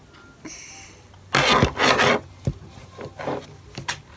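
Rustling and rubbing from handling a new wired computer mouse and pulling at its cable, loudest about one and a half seconds in, then a few light clicks and taps as the mouse is set down on the mouse pad.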